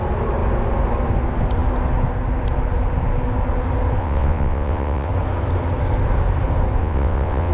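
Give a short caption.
RadRover fat-tire e-bike under way on pavement: a steady droning hum from its geared rear hub motor and knobby fat tyres, over a heavy rumble of wind on the microphone.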